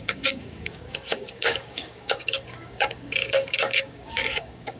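Irregular sharp metallic clicks and taps of long-nose pliers working a circlip onto a scooter's kick-starter shaft, the loudest about one and a half seconds in.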